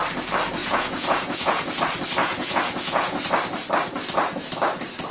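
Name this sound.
balloon pump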